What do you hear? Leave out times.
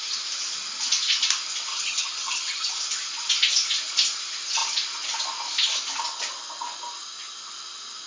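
Water running in a kitchen sink.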